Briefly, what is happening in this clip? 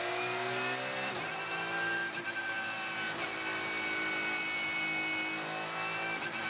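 Porsche 911 (992) GT3 Cup race car's 4.0-litre flat-six, heard from inside the cockpit at racing speed.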